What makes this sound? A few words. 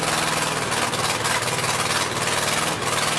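car engine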